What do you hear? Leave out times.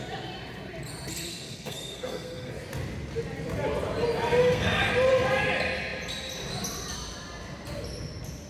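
Basketball bouncing on a hardwood gym floor during play, with spectators' and players' voices calling out throughout in the echo of a large hall.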